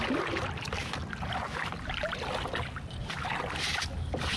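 Kayak paddle strokes: the blades dipping and splashing in calm water, with a few light knocks.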